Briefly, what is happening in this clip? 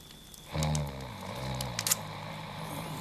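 A man snoring.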